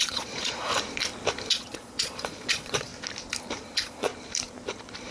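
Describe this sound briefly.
Close-up chewing of crispy pan-fried kimchi pancake (kimchijeon).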